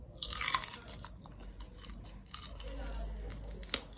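A bite into a raw celery stalk: a crisp snap about half a second in, followed by crunchy chewing.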